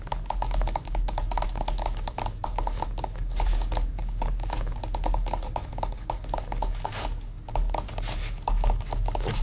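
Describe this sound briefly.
Rapid finger tapping on a stretched painting canvas and its wooden frame, held close to the microphone.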